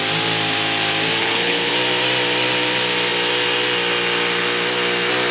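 Supercharged engine of a super modified four-wheel-drive pulling truck running hard at full throttle under the load of the sled. Its loud engine note climbs a little about one and a half seconds in, then holds high and steady.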